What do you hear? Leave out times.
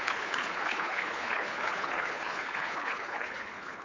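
A large audience applauding, sustained and even, with a few voices faintly heard amid the clapping.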